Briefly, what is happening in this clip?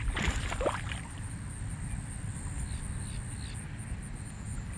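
Water splashing a few times, short and separate, as a hooked largemouth bass is played at the surface on a fly line and brought to hand, over a low wind rumble on the microphone.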